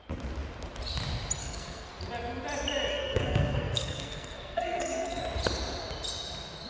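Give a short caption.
Indoor futsal play on a hard sports-hall floor: the ball being kicked and thudding on the court, shoes squeaking, and players calling out, all echoing in the hall.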